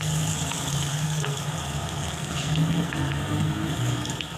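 Battered onion pakoras deep-frying in hot oil in a wok: a steady sizzle with scattered small pops and crackles.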